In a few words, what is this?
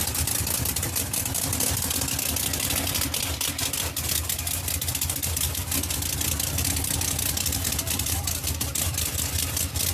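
race car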